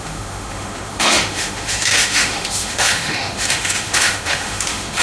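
Rice-flour dough being kneaded by hand on a stainless steel plate: short knocks and scrapes of the plate, the loudest about a second in, then a string of lighter ones.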